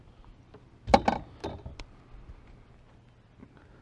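A quick cluster of sharp knocks and clinks about a second in, then a few lighter clicks: fishing gear being handled and knocking against a bass boat's deck.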